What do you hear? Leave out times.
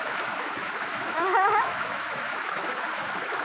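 Stream water running steadily over rocks in a small cascade.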